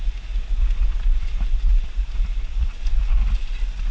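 Mountain bike riding down a dirt singletrack, heard from a helmet-mounted camera: wind buffets the microphone with a heavy, uneven rumble, while the tyres hiss over leaf-strewn dirt and the bike rattles and knocks over bumps in the trail.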